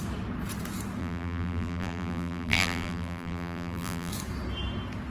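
Kitchen knife cutting tomatoes on a plastic cutting board: a few faint taps of the blade on the board, the clearest about two and a half seconds in, over a steady low hum.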